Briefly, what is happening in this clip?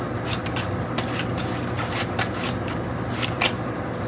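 A deck of tarot cards being shuffled by hand.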